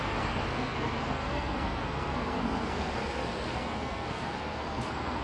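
Steady noise of road traffic heard from inside an underpass, an even sound with no distinct events.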